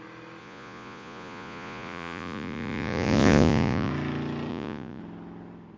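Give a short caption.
A car driving past with its engine revving.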